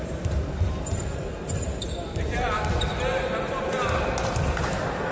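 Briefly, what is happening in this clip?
Volleyball being hit and bouncing on a hard sports-hall court, sharp slaps that echo round the large hall, with players and spectators shouting.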